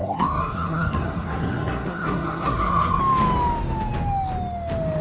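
Police siren sounding one long wail: the pitch climbs quickly, holds high for about a second, then slowly falls.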